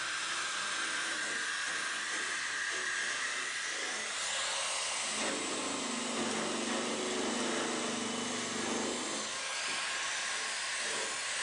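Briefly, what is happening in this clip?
Corded handheld rotary tool with a small wire brush wheel running continuously, scrubbing rust off a truck bed rail. Its whine rises and falls in pitch as the brush bears on the metal and eases off.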